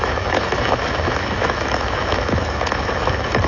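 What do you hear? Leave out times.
Steady rain falling on a city street, heard from a live stream playing on the device, a dense hiss full of small drop ticks.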